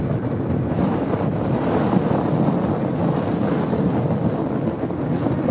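New Holland TS115 tractor's diesel engine running steadily under load while pulling a mounted plough through the soil, with wind buffeting the microphone.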